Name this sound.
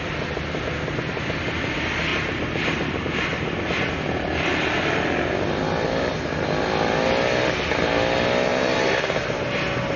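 motorcycle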